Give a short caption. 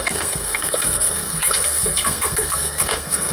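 Irregular crinkling and clicking from a bag of plain flour being handled and tipped over a plastic mixing bowl, over a steady low hum.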